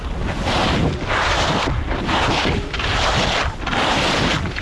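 Skis hissing and scraping through fresh snow, swelling and fading in even waves a little more than once a second as the skier turns, with wind rushing over the microphone.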